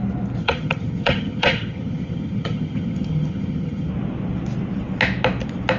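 A spoon clicking and knocking against a plastic blender cup as thick Greek yogurt is spooned in: about four sharp clicks a second or two in, then three more near the end, over a low steady hum.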